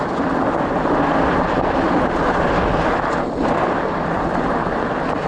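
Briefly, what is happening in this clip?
Hovsco HovAlpha 26 fat-tire e-bike riding along a dirt trail: a steady rolling rumble of the tyres with wind on the microphone and a faint steady hum.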